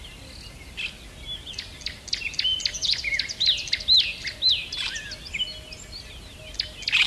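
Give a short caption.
Dawn chorus of wild birds.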